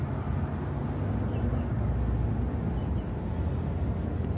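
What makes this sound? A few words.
background rumble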